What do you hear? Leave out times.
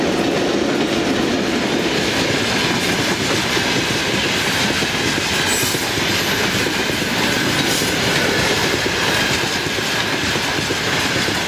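Freight train of open-top wagons rolling past close by, a steady rumble and clatter of steel wheels on the rails.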